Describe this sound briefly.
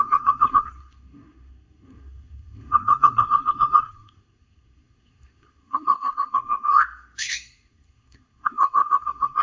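Cockatiel whistling.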